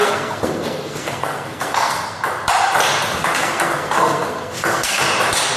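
Table tennis balls clicking off tables and bats: a string of sharp, irregularly spaced clicks, several overlapping at times, as from more than one table in play.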